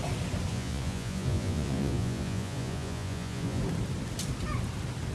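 Thunder rumbling low under the steady hiss of falling rain, loudest at the start and again about one and a half seconds in.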